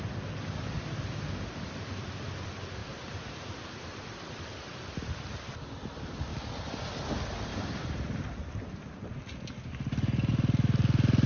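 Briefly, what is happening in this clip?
Motor vehicle engines running, growing louder and fading again.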